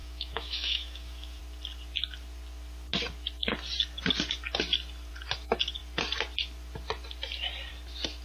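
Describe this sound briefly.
Close-miked eating: a metal spoon clicking and scraping against a cup-noodle lid, with wet mouth clicks of chewing, in scattered clusters of sharp clicks.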